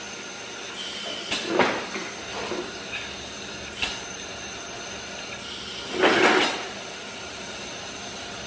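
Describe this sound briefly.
Electrostatic powder coating gun spraying powder onto motorcycle parts: a steady air hiss with a high whine that switches on and off several times.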